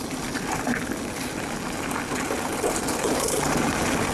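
E-mountain bike being ridden under motor assist: a steady mechanical whir from its Bosch mid-drive motor and drivetrain, with tyre noise over a leaf-strewn path. A few brief hissy rustles come about three and a half seconds in.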